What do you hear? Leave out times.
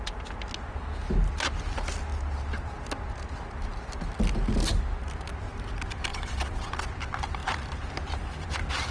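Thin titanium stove pipe sheet being worked and rolled by gloved hands on a plywood deck.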